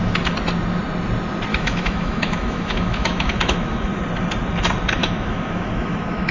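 Typing on a computer keyboard: scattered, unhurried key clicks at irregular spacing, over a steady low background hum.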